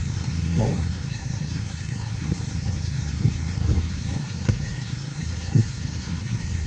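Nissan Wingroad's HR15 engine idling steadily while it warms up, heard from inside the car, with a few faint clicks over it.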